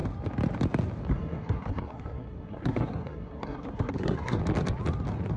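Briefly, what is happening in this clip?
Aerial fireworks display: a dense run of sharp bangs and crackling bursts over a steady low rumble.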